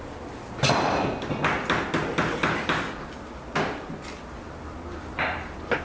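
Kitchen knife cutting raw meat on a wooden cutting board: a run of knocks of the blade on the board, about three a second, starting about half a second in, then a few single knocks in the second half.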